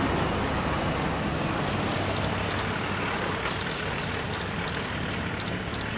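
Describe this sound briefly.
ALCO YDM-4 meter-gauge diesel locomotive's six-cylinder ALCO 251 engine chugging steadily under load as it pulls a passenger train away from a halt, smoking heavily.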